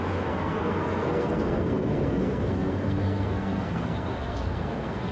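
Lamborghini Gallardo GT3 race car's V10 engine idling steadily, with a slight swell about one and a half seconds in.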